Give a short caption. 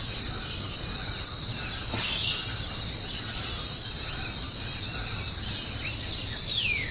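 Steady chorus of crickets and other insects, a high continuous trill, with a bird giving short falling whistles in twos and threes now and then.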